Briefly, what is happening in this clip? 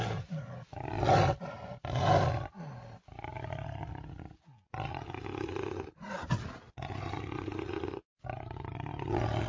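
Jaguar roaring and growling.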